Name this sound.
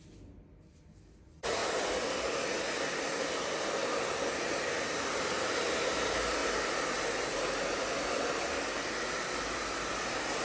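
hair dryer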